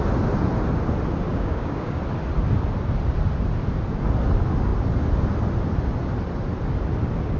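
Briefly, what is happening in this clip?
Heavy storm surf breaking and churning, with wind: a steady rush of water noise that swells slightly now and then.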